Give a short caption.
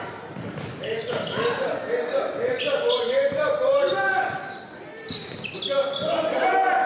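A basketball bouncing on a hardwood gym floor during play, with many short strikes, under steady shouting and calling from players and spectators, all echoing in a large gym.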